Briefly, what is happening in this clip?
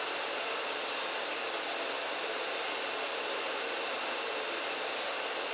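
Steady rushing background noise with no rhythm.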